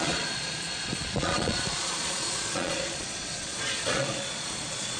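Steam locomotive standing with steam hissing steadily, with a short clatter of knocks about one and a half seconds in.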